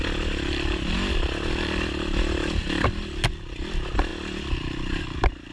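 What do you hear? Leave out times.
Motorcycle engine running under changing throttle.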